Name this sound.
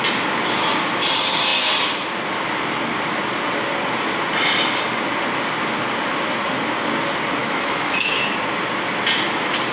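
angle grinder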